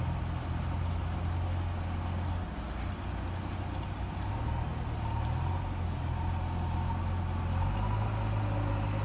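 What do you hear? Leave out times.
JCB 3DX backhoe loader's diesel engine running as the loader works.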